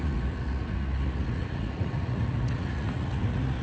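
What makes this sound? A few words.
ambient noise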